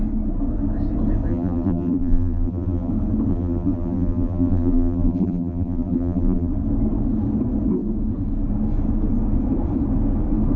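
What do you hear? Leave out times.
Running noise of an E257 series electric train heard from inside the car: a steady rumble of wheels on rail with a low hum.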